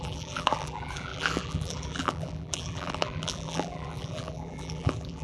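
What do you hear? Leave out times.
A dry fired-clay diya (terracotta oil lamp) being bitten and chewed, with many sharp, irregular crunches over a low steady hum.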